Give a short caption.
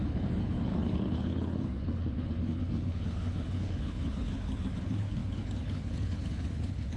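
Harley-Davidson Road King's Milwaukee-Eight 107 V-twin engine running under way at low speed, its deep exhaust note rising and falling in pitch several times as the throttle is opened and closed.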